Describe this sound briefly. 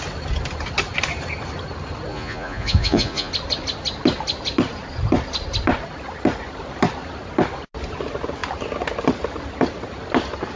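Branches cracking and rustling as a man clambers through a dead tree.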